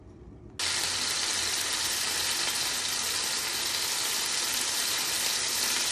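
Pieces of chicken sizzling as they fry in oil in a pan, a steady dense hiss that starts abruptly about half a second in.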